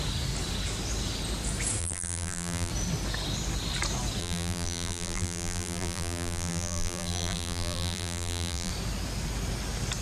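Outdoor ambience: many short, high bird chirps over a steady low background hum. A pair of sharp clicks about two seconds in are the loudest sounds.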